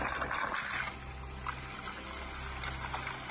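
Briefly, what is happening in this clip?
Water gushing and splashing into a plastic automatic cattle drinking bowl as its paddle valve is pressed down.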